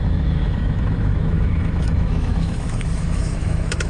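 Mahindra XUV500 driving, with steady engine and road rumble heard from inside the cabin. A brief sharp click comes near the end.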